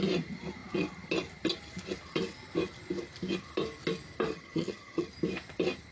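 A spoon stirring crushed dried red chillies frying in hot coconut oil, knocking against the pan about three times a second.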